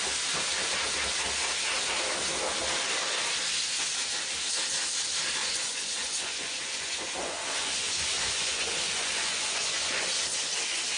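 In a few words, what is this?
blow dryer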